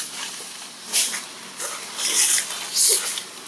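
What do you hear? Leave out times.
Young macaque biting and chewing a piece of mango.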